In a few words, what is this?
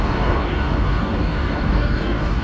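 machinery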